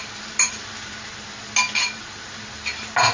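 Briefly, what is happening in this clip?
A glass and a wooden spoon clinking against a frying pan as beaten egg is poured into fried onions and stirred.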